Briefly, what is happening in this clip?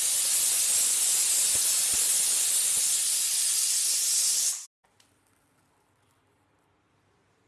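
Stovetop pressure cooker venting steam on a gas burner.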